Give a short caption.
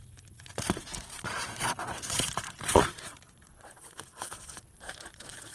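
A yellow padded paper mailer being cut and torn open.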